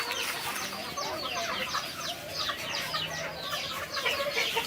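A backyard flock of chickens clucking and calling, with many short, quick, falling chirps overlapping.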